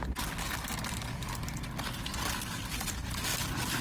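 A person chewing a mouthful of burger: faint, irregular wet clicks and smacks of the mouth.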